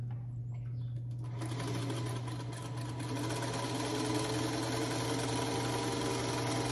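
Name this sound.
sewing machine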